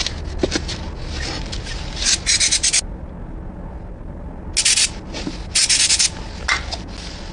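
Hand trigger spray bottle squirting water onto fresh cement: several short hissing sprays in bursts, with a sharp click near the end.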